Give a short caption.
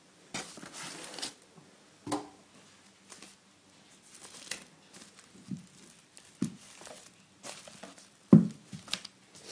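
Thin white packing wrap being peeled and pulled off a boxed stereo unit, in irregular crinkling and tearing rustles with a few sharp knocks of handling.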